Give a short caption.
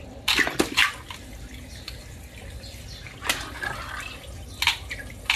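Scissors and a knife snipping and scraping at a large silver carp on wet concrete.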